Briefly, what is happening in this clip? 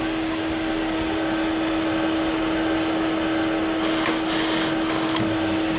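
Epson CW-6000A label printer powering up, its cooling fans running with a steady hum and noisy rush. A few sharp clicks break through.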